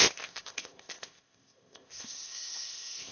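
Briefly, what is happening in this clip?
Thin plastic packaging bags crinkling and tearing in irregular bursts as they are handled and pulled open, with a few sharper loud crackles.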